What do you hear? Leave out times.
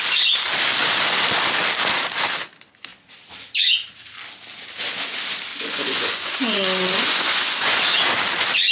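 Tissue paper rustling and crinkling as sheets are pulled apart, shaken out and stuffed into a paper gift bag. It comes in long bursts with a few brief pauses.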